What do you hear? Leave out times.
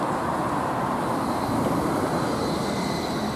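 Trolleybus approaching and drawing up at a stop amid passing road traffic.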